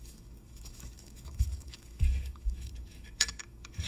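Handling noise from lab glassware: a couple of soft thumps and then a sharp light clink as a water-filled graduated cylinder is picked up and tilted.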